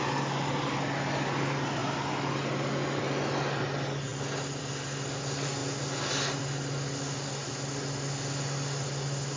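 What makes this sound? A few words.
gas torch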